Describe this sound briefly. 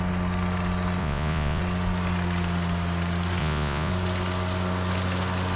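Small four-stroke outboard motor (Mercury F 3.5) running steadily under way, a constant droning tone over the hiss of water and wind.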